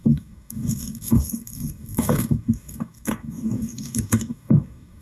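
Beaded necklaces and metal chains being handled on a cloth-covered table: irregular light clicks of beads and links knocking together, with rustling of the cloth.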